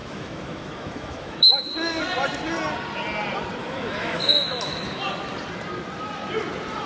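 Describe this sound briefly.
Crowd chatter in a large gymnasium, broken by short referee whistle blasts.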